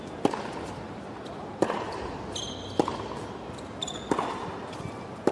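Tennis rally on a hard court: racquets striking the ball five times in turn, about one hit every second and a quarter. Short high squeaks between shots come from shoes on the court surface.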